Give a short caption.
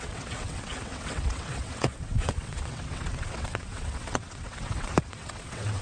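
Steady rain falling on wet leaf litter, with scattered sharp taps of single drops landing close by.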